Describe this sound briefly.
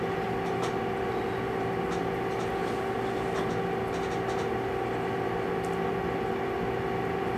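Steady machine hum of a room's ventilation or equipment, holding two even tones, with a few faint ticks and squeaks from a marker writing on a whiteboard.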